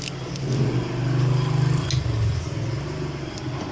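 Toyota car engine idling with the bonnet open, a steady low hum that swells a little for about a second midway. A few light clicks sound over it near the start and about two seconds in.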